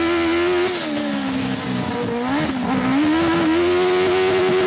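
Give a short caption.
Autocross race car engine heard from onboard, its note climbing and dropping again and again as the driver accelerates, lifts and shifts gears.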